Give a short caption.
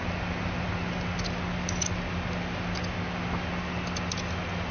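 Pork slices sizzling on a wire grill over a charcoal fire.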